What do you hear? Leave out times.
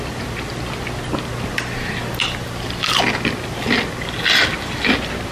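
Close-up eating sounds of fried chicken: the crispy pieces are pulled apart by hand and chewed, giving scattered soft crunches and mouth sounds.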